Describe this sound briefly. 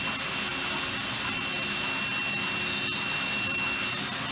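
Yoder W-20 tube mill line running, its uncoiler reel paying steel strip off a spinning coil.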